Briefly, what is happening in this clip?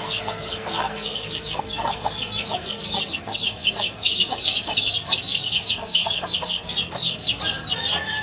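Chickens clucking, with a rooster crowing, over a fast high chirring.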